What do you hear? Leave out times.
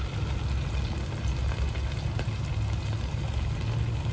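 Open wood fire burning under a large pot of oil being heated, with faint scattered crackles over a steady low rumble.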